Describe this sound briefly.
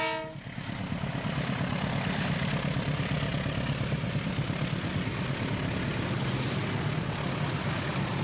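Transnet diesel-electric freight locomotives working hard up a grade, their engine rumble growing louder as the train approaches.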